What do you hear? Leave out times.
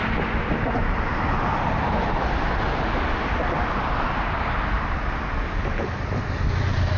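Steady road and traffic noise.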